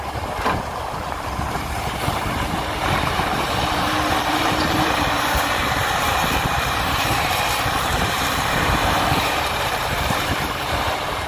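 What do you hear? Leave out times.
Heavy earth-moving machinery (excavator and dump trucks) running with a steady engine drone.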